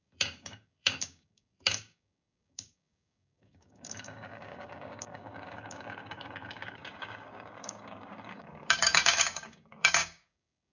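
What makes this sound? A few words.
marbles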